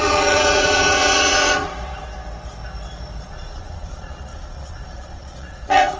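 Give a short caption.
BNSF freight diesel locomotive's multi-chime air horn.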